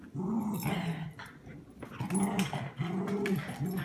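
Small dogs growling in play as they wrestle: a run of short growls that rise and fall, starting about half a second in.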